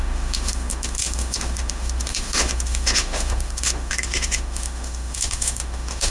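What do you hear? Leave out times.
Light, irregular metallic clicks and scrapes as a small screwdriver and fingers pry the wire retaining ring out of its groove at the top of a motorcycle fork's outer tube.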